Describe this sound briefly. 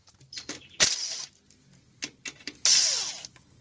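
Cordless impact driver running in about seven short bursts, spinning out the 10 mm M6 transmission pan bolts one after another, with sharp clicks and clinks of socket and bolts between the bursts.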